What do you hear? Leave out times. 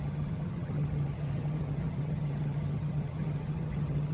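Semi truck's diesel engine idling steadily, a low even rumble, with a faint regular ticking above it.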